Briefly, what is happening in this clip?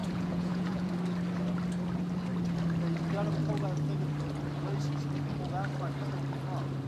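Personal watercraft engine idling with a steady hum.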